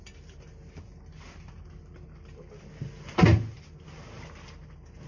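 A faint click, then about half a second later a single hard knock against masonry with a short low ring, as the gap under the slab is worked at with a metal rod. A faint steady hum runs underneath.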